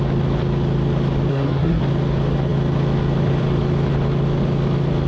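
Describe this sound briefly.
2003 Suzuki Intruder 1400's V-twin engine through a Vance & Hines Classic exhaust, running at a steady pace while the motorcycle cruises, with no revving up or down.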